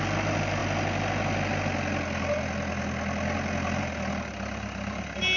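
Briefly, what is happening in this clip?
Tata Hitachi TH86 backhoe loader's diesel engine running hard as the front bucket pushes and lifts gravel.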